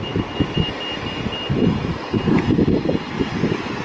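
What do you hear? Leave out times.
Boeing 737 airliner's jet engines at taxi power: a steady high tone over a low rumble that rises and falls unevenly.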